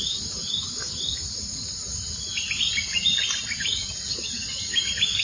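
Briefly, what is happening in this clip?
Forest ambience.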